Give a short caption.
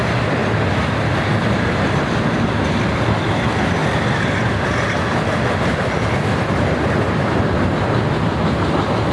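Loaded ballast hopper cars rolling over a steel railway bridge.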